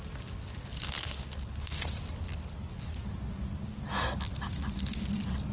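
A carrot being pulled by hand out of garden soil: its roots tear loose with two sharp snaps and the soil crunches, then the leafy tops rustle. A low steady rumble runs underneath.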